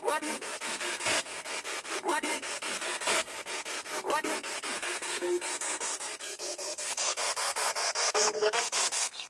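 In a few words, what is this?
radio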